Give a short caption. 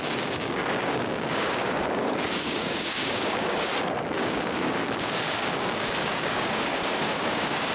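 Loud rush of wind and road noise from a car driving along a highway, the wind buffeting the phone's microphone in gusts.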